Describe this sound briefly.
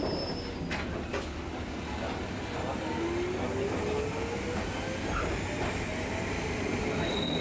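Electric commuter train gathering speed, heard from inside the carriage.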